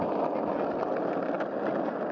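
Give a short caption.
Skateboard wheels rolling on an asphalt path: a steady, loud rolling roar with a few scattered clicks from the board over small bumps.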